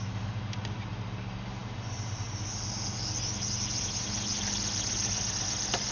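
Home-made pentabellow compressed-air engine on a model boat starting up: a hiss of escaping air builds about one and a half seconds in and stays steady as the engine spins up, over a steady low hum, with a few sharp clicks near the end.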